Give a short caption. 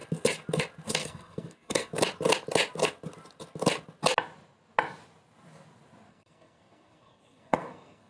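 Kitchen knife cutting red onion on a wooden chopping board: scattered knocks.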